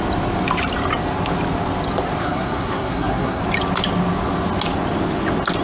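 Water sloshing and dripping as a plastic gold pan is dipped and tilted in a tub of water while panning, with a handful of sharp drips at irregular intervals.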